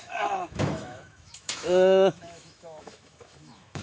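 A person's voice in short bursts, with a dull thump about a second in and one louder held vocal sound near the middle.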